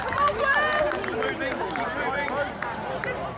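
Several voices calling and shouting over one another on a junior rugby field during a maul, with scattered short knocks and footfalls from the players pushing on the grass.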